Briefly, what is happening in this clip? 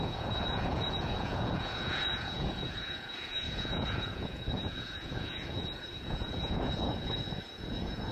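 Kawasaki T-4 jet trainer's twin turbofan engines running at taxi power, a steady high whine, under heavy, gusty wind buffeting on the microphone.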